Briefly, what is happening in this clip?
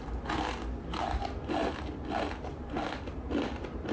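Crispy fried instant-noodle strips being bitten and chewed close to the microphone.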